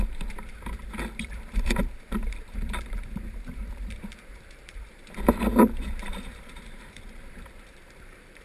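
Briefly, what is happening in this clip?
Muffled rush of water heard through the waterproof housing of a camera mounted on a speargun.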